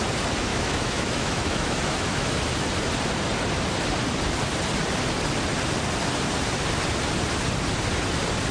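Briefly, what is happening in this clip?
Swollen floodwater rushing over a dam spillway.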